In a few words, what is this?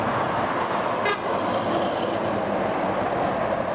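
truck exhaust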